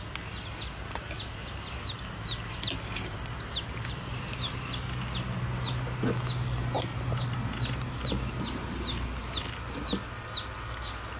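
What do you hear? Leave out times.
Chicks peeping.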